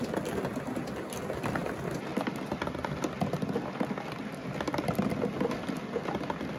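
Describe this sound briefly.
Many glass marbles rolling round a cardboard funnel, a dense rattle of rolling and small clicks as they knock against one another.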